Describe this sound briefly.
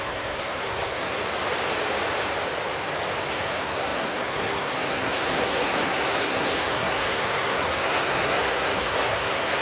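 Steady rushing, water-like noise with slow gentle swells: the echoing ambience of an indoor swimming pool.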